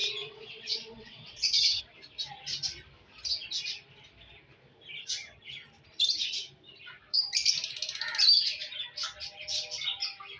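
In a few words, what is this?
budgerigar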